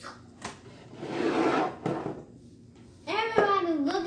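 Shelf boards being handled: a light knock, then a rubbing, sliding sound of board against board for about a second. A voice starts near the end.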